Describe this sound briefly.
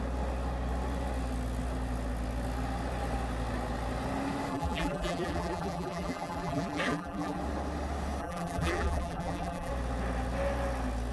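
Heavy diesel earthmoving machinery running steadily, its engine note shifting with changing load.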